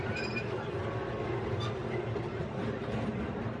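Small amusement-park toy train running along its track, a steady rumble of its motor and wheels heard from aboard a carriage.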